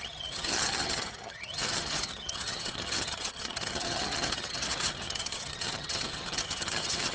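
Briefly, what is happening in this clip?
On-board sound of a radio-controlled touring car racing on a carpet track: a steady mechanical running noise with a faint motor whine rising and falling as the throttle changes, and frequent short dips when it lifts off.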